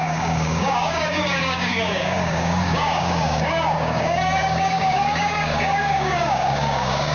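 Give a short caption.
Preet 6049 diesel tractor engine running hard and steady under load, dragging a weighted sledge through dirt. Men's voices shout over it throughout.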